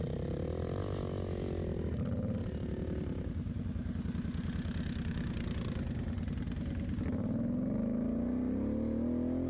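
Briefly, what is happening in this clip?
Quad bike (ATV) engine running while being ridden, its revs rising and falling several times.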